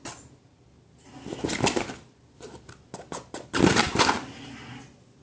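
Fingernails scratching and rubbing the nylon fabric seat of a camp chair, in two louder rasping bursts about a second and a half and four seconds in, with short scratchy clicks in between.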